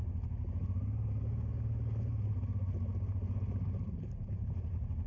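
Motorcycle engine running steadily at low speed, a deep even drone, as the bike rolls over loose gravel and rock.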